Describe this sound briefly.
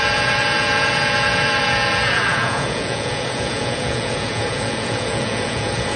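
2018 Mazak VTC-200G vertical machining center running.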